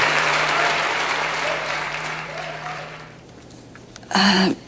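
Crowd applause, fading away over about three seconds.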